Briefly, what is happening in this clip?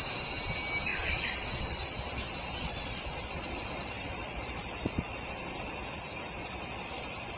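Steady, high-pitched drone of insects in a summer forest, with a few faint rising-and-falling whistled calls of a grey-faced buzzard scattered through it.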